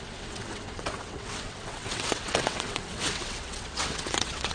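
Dry twigs, branches and leaf litter rustling and crackling as someone pushes in through forest undergrowth. A quick run of sharp snaps and crackles starts about two seconds in.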